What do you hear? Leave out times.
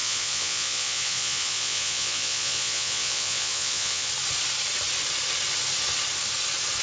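Diced pork and bacon frying in a hot cast-iron Dutch oven.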